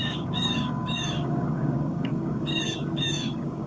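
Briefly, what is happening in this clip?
A bird calling in short, harsh repeated calls, nine in all, in groups of four, two, one and two, over a low steady background hum.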